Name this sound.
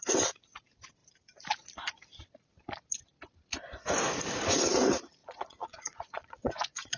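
slurping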